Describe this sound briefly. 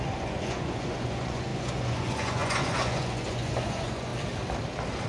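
Shopping cart rolling across a store floor, its wheels and wire basket rattling steadily.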